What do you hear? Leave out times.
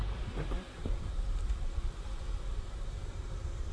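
Steady low rumble of a car driving, heard from inside the cabin: engine and road noise of a 2004 Honda Accord.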